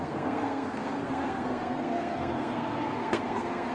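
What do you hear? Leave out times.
A pack of sport trucks racing around a short oval track, their engines running together in a steady, continuous drone.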